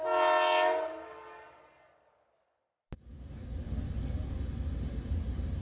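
A train horn blows once for about a second and dies away. After a brief silence, the steady low rumble of a moving train starts suddenly.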